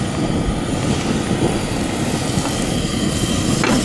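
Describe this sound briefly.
Camp stove burner running steadily under a small nonstick pan. A couple of light knocks as butter is scraped off the knife into the pan.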